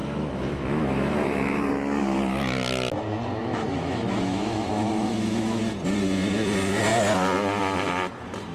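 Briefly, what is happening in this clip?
Racing sidecar motocross outfits' engines revving hard and dropping back again and again as they accelerate and brake around the dirt track, the pitch rising and falling with each surge.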